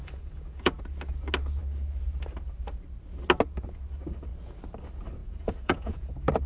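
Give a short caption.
Phillips screwdriver backing out the screws under the radio trim of a Honda Accord dash: irregular small clicks and ticks of the tip and screws against the plastic trim, a few sharper ones, over a steady low rumble.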